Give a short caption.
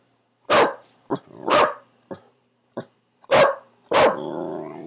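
A corgi barking at a noise outside.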